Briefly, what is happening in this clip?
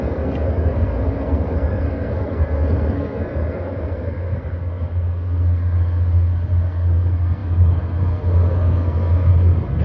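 Schneebergbahn "Salamander" diesel rack railcar running along the cog railway past the listener, its engine and running gear giving a steady low rumble.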